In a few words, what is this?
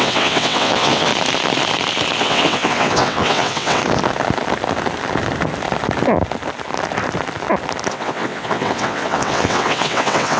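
waterfall, rain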